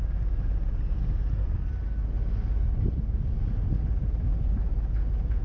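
Wind buffeting the microphone: a loud, steady, gusting rumble, heavy in the low end, aboard a yacht under way.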